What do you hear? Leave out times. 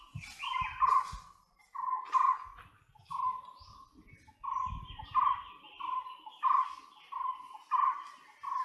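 White-bellied woodpecker calling.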